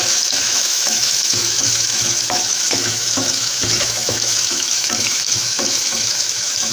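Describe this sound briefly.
Sliced onions sizzling in hot oil in a pan, sautéed toward browning, while a spatula stirs them with frequent scrapes and taps against the pan.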